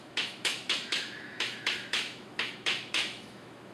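Chalk striking a chalkboard in a quick run of about a dozen short, sharp taps, roughly three a second, as tick marks are drawn along a graph's axes.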